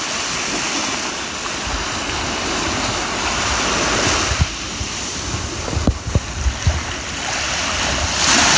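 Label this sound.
waves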